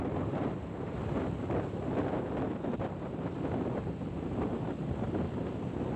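Wind buffeting the microphone of a phone on a moving motorcycle: a loud, steady rush of wind noise over the sound of the ride and traffic.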